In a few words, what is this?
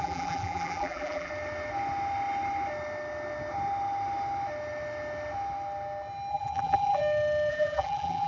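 level crossing alarm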